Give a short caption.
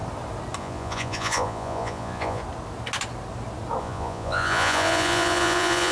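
Power drill with a twist bit.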